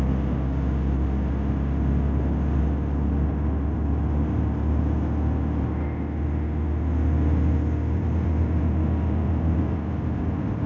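A vehicle's engine running steadily with road noise, heard from the moving vehicle as a continuous low drone.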